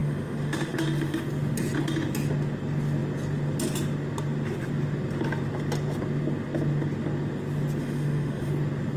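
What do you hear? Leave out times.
Metal spoon stirring cream sauce in a stainless steel saucepan, knocking against the pan's side with a few sharp clinks over a steady low hum.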